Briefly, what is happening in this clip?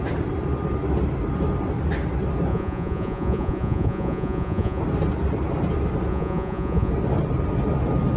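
Cabin running noise of a JR Shikoku 8000 series express car with Toyo Denki hybrid SiC VVVF traction equipment, cruising.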